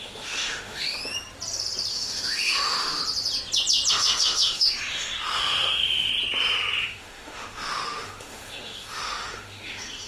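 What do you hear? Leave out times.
Songbirds chirping and singing.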